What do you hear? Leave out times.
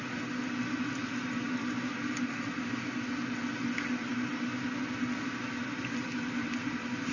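Vegetables and fish cooking in a wok on the stove: a steady hum and hiss, with a few light clicks of a spatula against the pan.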